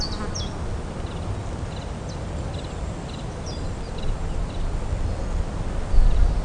Haldon Forest, Exeter, UK - Under pylons Haldon Forest
This recording was made using a Zoom H4N. The recorder was positioned on the track on the butterfly walk in Haldon Forest Park under the electricity pylons. This area has the vegetation under the pylons cleared regularly this provides important habitat for butterflies such as the rare pearl-bordered fritillary. The pylons pass through the landscape and the slight audible buzz that they emit can be heard on the recording. A chainsaw is being used in the forest which can also be heard. This recording is part of a series of recordings that will be taken across the landscape, Devon Wildland, to highlight the soundscape that wildlife experience and highlight any potential soundscape barriers that may effect connectivity for wildlife.